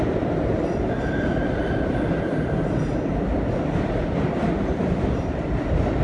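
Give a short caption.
R46 subway train pulling into an underground station.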